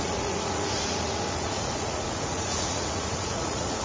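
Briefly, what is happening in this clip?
Aluminium die casting machine running: a steady hum under an even hiss, with a few short knocks spread through.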